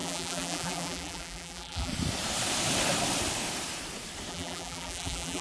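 Small Baltic Sea waves washing onto the beach, a steady surf noise that swells and fades every few seconds, with some wind on the microphone.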